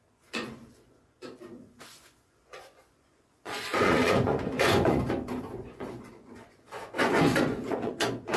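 Sheet-steel bubble-arch panels scraping and rubbing against the wheel-arch bodywork as they are offered up and pushed into place by hand, with a few light knocks and two long stretches of scraping, then a sharp knock near the end.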